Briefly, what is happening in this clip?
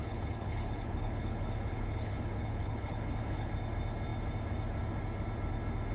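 Irish Rail 071-class diesel locomotive 081 idling close by: its EMD 12-645 V12 two-stroke engine gives a steady low drone with a whine on top.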